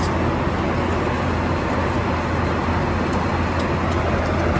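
Steady airliner cabin noise in flight: an even rumble of engines and airflow, with a couple of faint clicks.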